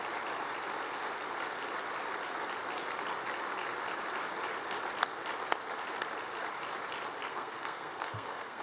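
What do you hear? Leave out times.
Audience applauding steadily.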